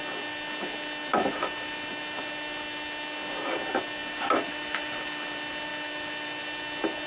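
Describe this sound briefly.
A steady electrical hum, broken by a few short sharp knocks and clacks as a Pyrex pitcher is handled down in a water-filled container.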